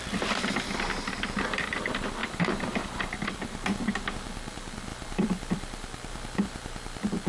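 Handling noise: irregular light clicks and ticks with a few soft knocks, coming in uneven clusters.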